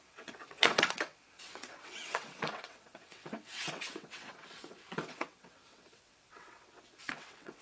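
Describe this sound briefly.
Handling noise: irregular bursts of clatter and rustling with sharp clicks, as hands move the model airplane wing, its wiring and the camera.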